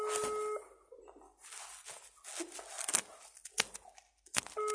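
Telephone ringback tone from a phone's loudspeaker: a steady beep about a second long, repeated about four seconds later, meaning the called number is ringing and has not been answered. Faint handling clicks fall between the beeps.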